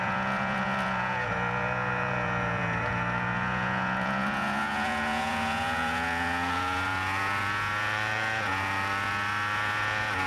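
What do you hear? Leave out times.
Yamaha YZF-R1's crossplane inline-four engine pulling hard in third gear at racing speed, with heavy wind rush on the onboard microphone.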